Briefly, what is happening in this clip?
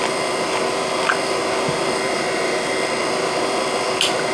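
A few lone clicks over a steady hum.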